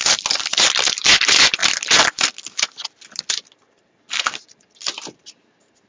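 Foil wrapper of a hockey card pack being torn open and crinkled in the hands: dense crackling for about three seconds, then a few short crinkles as the cards are slid out.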